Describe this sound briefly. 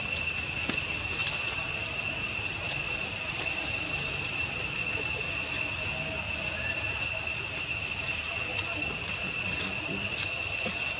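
Steady high-pitched insect drone, one unbroken tone that holds throughout.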